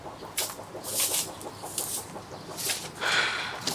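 Chickens clucking faintly a few times, in short separate bursts.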